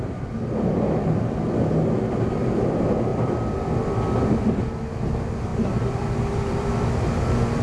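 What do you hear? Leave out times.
Running sound inside a Meitetsu 6000 series resistor-controlled electric train: traction-motor and gear hum at a steady pitch over wheel and rail rumble.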